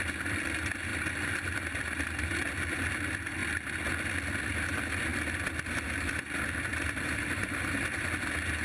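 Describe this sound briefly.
On-board sound of a small winged dirt-track sprint car's engine running steadily at racing speed: a loud, even drone with little change in pitch.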